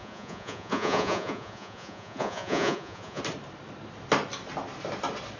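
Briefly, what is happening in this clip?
Small cardboard boxes and packing being handled and opened.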